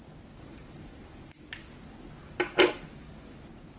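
Nail-style clippers snipping monofilament: a faint click or two about one and a half seconds in, then two sharp snaps close together near the three-second mark.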